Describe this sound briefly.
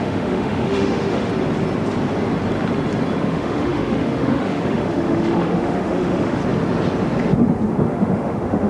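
A train running on rails, a continuous rumble with the clickety-clack of wheels over the track.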